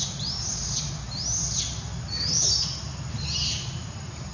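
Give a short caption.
Insects keeping up a steady high-pitched drone over a low rumble.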